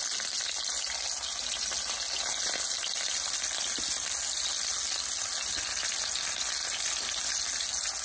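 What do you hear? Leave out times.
Smoked sausages frying in hot oil in a skillet: a steady, dense crackling sizzle.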